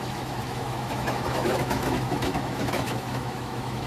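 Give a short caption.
Butter bubbling and sizzling as it melts in a saucepan with a bar of chocolate, over a steady low hum.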